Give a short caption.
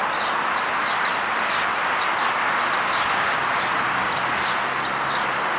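Steady rushing background noise with small birds chirping over and over, under the low, even drone of a distant MLW diesel locomotive approaching with a freight train.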